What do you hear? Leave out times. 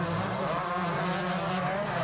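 A pack of 125 cc two-stroke motocross bikes racing, their engines revving up and down over one another in a wavering, overlapping buzz.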